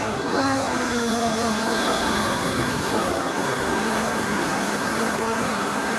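Motoyama 135-bar electric pressure washer kicking in suddenly: its motor and pump whine up in pitch over about a second, then run steadily under the hiss of the water jet spraying.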